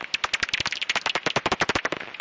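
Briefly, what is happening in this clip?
Japanese house bat (Pipistrellus abramus) calls.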